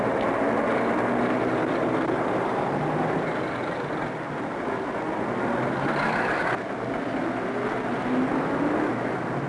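Busy city street traffic: a dense, steady wash of car and motor noise. The higher part of the noise drops away abruptly about six and a half seconds in.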